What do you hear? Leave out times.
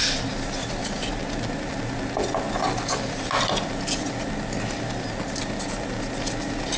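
Small plastic clicks and light scrapes of a laptop fan's housing being handled and its clips prised apart. The clicks are sparse.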